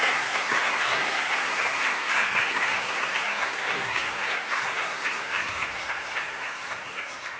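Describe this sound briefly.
Concert audience applauding.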